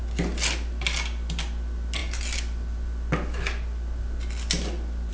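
Quick-dry mortar being spread on a tiled wall with a flat trowel blade: about half a dozen short, irregular scrapes of steel on wet mortar and tile.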